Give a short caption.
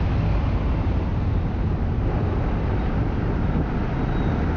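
Steady city street noise: a continuous din of passing traffic and engines, with voices in the mix.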